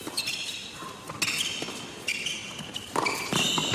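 Tennis rally on an indoor hard court: sharp racket strikes and ball bounces about once a second, with shoes squeaking on the court between them. Broader crowd noise comes up near the end.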